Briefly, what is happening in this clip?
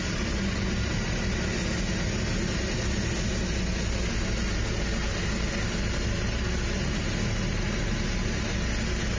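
Pushback tug's engine running steadily under load as it pushes an airliner back by a towbar on the nose gear, heard from inside the tug's cab, with a deep rumble and hiss.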